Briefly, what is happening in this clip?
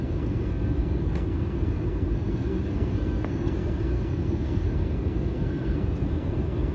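Steady cabin noise of an airliner during its descent: a constant low rumble of engines and airflow, with a faint steady whine above it.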